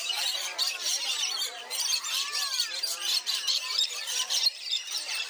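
A flock of lorikeets keeps up a dense, shrill screeching and chattering, with the murmur of a crowd's voices mixed in.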